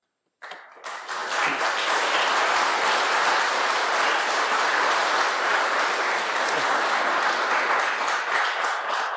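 Audience applauding: it starts about half a second in, swells quickly to a loud, steady sound, and begins to fade near the end.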